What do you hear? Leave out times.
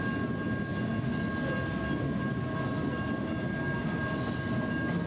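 Amtrak passenger cars and RoadRailer trailers rolling past close by: a loud, steady rumble and clatter of steel wheels on rail.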